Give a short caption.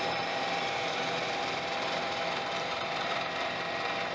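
Vögele Super 1800-3i tracked asphalt paver at work, crawling forward on its crawler tracks: a steady diesel-and-hydraulic drone with several held whining tones.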